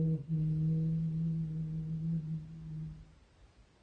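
A voice holding one long, steady chanted tone, the drawn-out vibration of the Hebrew god name Eheieh. It breaks off briefly about half a second in, then carries on and fades out a little after three seconds.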